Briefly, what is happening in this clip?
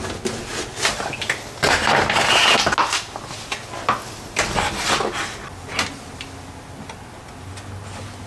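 Household items being handled and set down while storing them on a laundry rack.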